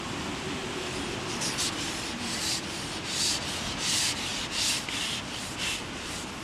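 Long carbon match-fishing pole being pushed out hand over hand, rasping as it slides over its support in a run of short strokes about half a second to a second apart, faint.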